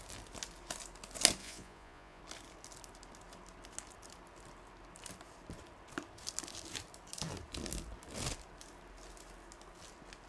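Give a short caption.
A utility knife slitting the sealed edges of a small cardboard box, with scattered sharp clicks and scrapes.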